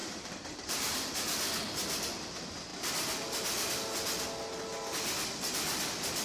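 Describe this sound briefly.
Freight train autorack cars rolling past close by: a loud, steady rumble and clatter of steel wheels on the rails, with regular clacks as the trucks pass.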